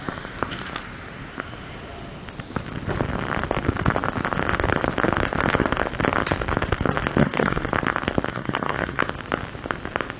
Sound effects > Other
Candle. Fire. Match
Burning candle Recorded that sound by myself with Recorder - H1 Essential
Fire, Match, Candle